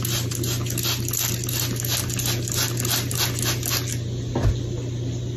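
A quick run of scratchy rustling strokes, several a second, for about four seconds, then a single soft thump.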